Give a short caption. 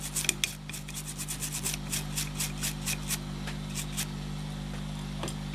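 Stiff bristle brush scrubbing a small circuit board wet with cleaning liquid, in rapid back-and-forth strokes.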